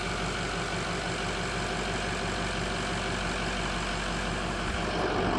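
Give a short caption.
Ford 6.0 Powerstroke V8 turbodiesel starting for the first time after a turbo replacement.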